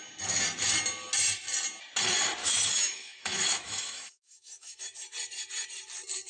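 A flat hand file rasps across a rusty steel tanto blade in several long strokes. After a short pause about four seconds in, abrasive paper rubs quickly back and forth over the steel, about five to six strokes a second and quieter than the filing.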